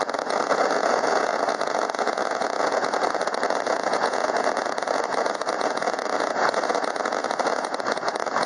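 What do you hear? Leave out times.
Fireworks finale salvo: many effects firing at once in a dense, continuous crackling barrage of rapid bangs.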